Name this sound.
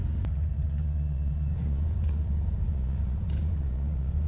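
motorcycle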